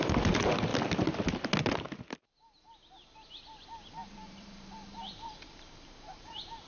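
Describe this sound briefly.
Hailstorm.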